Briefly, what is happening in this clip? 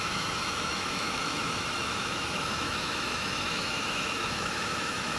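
High-velocity dog grooming dryer blowing a steady, loud rush of air through its hose onto a small dog's coat.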